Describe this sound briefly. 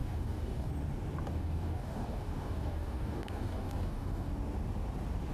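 Steady road traffic on a busy city avenue: cars passing close by in a continuous low rumble.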